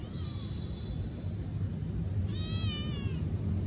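Calico kitten meowing twice: a thin, high call that rises and then holds, and a louder call with a wavering pitch about two and a half seconds in. A steady low rumble runs underneath.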